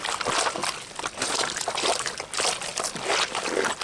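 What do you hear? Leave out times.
Wet squelching and sloshing of raw beef tripe being kneaded and scrubbed by hand in water on a steel tray, in irregular strokes.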